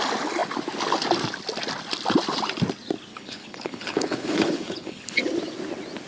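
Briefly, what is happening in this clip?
A hooked fish splashing and thrashing at the surface beside an inflatable boat as it is reeled in and lifted out, with irregular splashes and the clicks and knocks of a spinning reel being cranked and handled.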